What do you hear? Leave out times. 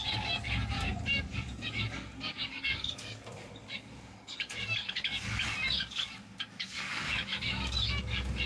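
Small caged birds chirping in many short calls and fluttering their wings.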